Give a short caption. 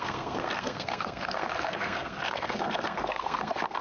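A boar hog chewing ice from its water trough: a steady run of rapid crunches, with some water sloshing.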